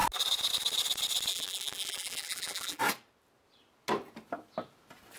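Hand saw cutting through a softwood pallet board in quick rasping strokes, cutting off the waste end. The sawing stops suddenly about two and a half seconds in and is followed by a single wooden knock and a few light clicks.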